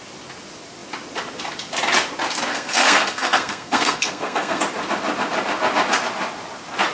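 Plastic bag of shredded cheddar cheese crinkling and rustling as it is handled and the cheese is tipped out into a mixing bowl. The rustling starts about half a second in and goes on irregularly, with one louder crinkle near two and a half seconds in.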